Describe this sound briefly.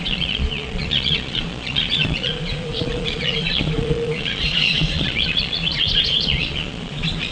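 Wetland bird chorus: many birds chirping and trilling at once.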